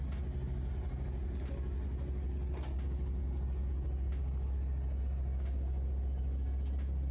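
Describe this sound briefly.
Concrete mixer truck's diesel engine running steadily with a deep, even rumble, with a few light knocks over it.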